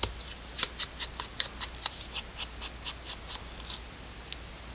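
Quick, repeated scraping strokes along paper edges as they are distressed, about four to five a second, thinning out to a single stroke near the end.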